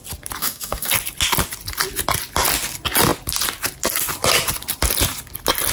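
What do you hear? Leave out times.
Slime squished and pressed by hand in a plastic tub, with many small crackles and sticky pops.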